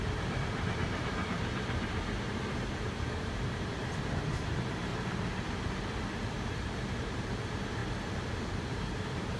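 Long freight train rolling past at steady speed, a continuous low rumble of railcars on the rails, muffled from inside a stopped car.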